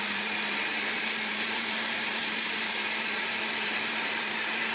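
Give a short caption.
Oster 6812-001 Core 16-speed blender running, its motor spinning a liquid drink in the glass jar.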